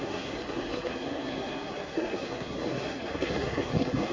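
Freight train of autorack cars rolling past, a steady rumble and rattle of wheels on rails. A cluster of louder clanks comes about three and a half seconds in.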